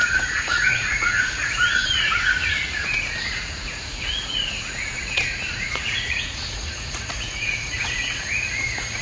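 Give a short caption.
Wild birds chirping and chattering.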